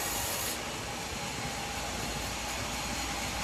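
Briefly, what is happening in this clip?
Sawmill bandsaw running and cutting through a coconut palm trunk, a steady mechanical din with a few held tones.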